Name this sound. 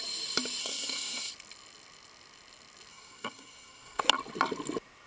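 scuba bubbles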